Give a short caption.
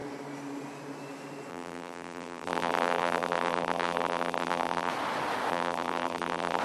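Aircraft carrier flight-deck noise from a string of cut-together clips: a helicopter's turbines and rotor and jet engines running, loud stretches broken by short quieter gaps.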